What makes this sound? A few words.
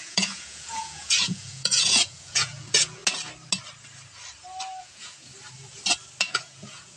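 stir-frying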